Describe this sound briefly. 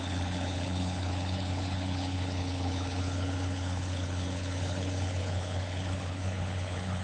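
Farm tractor engines running steadily under load while pulling a weight-transfer sled.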